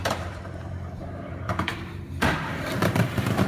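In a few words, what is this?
skateboard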